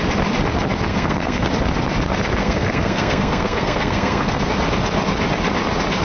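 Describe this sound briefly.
GWR Manor-class steam locomotive 7828 Odney Manor climbing with its train, heard from alongside on the moving train as a steady rush of running noise and wind.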